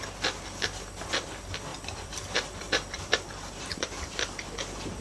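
Close-miked chewing and mouth sounds of someone eating rice and side dishes: irregular sharp clicks, about two or three a second, over the steady hiss of rain.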